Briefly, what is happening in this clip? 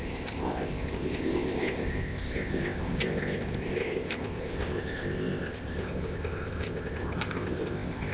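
A steady low engine drone, with a few faint taps from steps on a dirt path.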